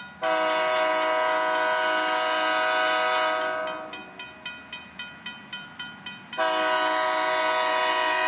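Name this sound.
crossing bell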